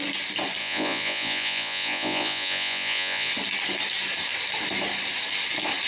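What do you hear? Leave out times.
Sliced garlic, green chillies, dried red chillies and curry leaves sizzling in hot oil in a stainless steel pot, with a wooden spatula scraping and tapping against the pot again and again as they are stirred. The steady sizzle is the sauté going on until the garlic browns.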